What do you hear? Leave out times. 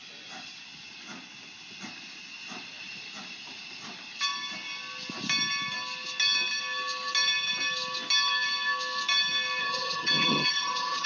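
Steam locomotive.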